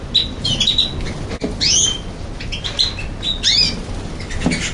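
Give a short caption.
Red mosaic canaries in a flock giving short chirping call notes, scattered irregularly throughout, sometimes several in quick succession.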